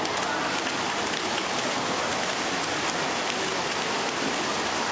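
A loud, steady wash of noise in an indoor swimming hall: backstroke swimmers splashing hard in a sprint to the wall, mixed with the crowd cheering.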